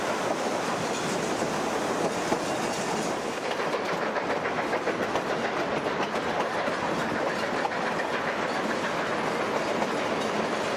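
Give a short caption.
Narrow-gauge passenger train running along the track: a loud, steady rolling din with the clickety-clack of wheels over the rail joints.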